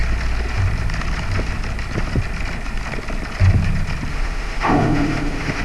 Wet, snowy day. A pair of contact microphones and geophone on aqua jump fence.